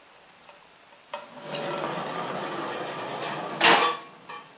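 Rubber-band-powered toy car running across a wooden floor for about two and a half seconds. A sharp relay click about one and a half seconds in marks the laser beam being broken and the stopwatch starting. Near the end comes a loud clattering crash as the car hits the far timer gate.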